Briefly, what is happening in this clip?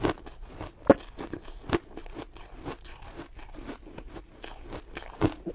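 A person biting into and chewing big mouthfuls of frozen purple shaved ice close to a lapel microphone. The crunching is dense and irregular, with sharp cracks now and then.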